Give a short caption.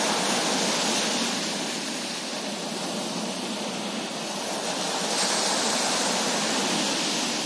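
Ocean surf breaking and washing up on a beach.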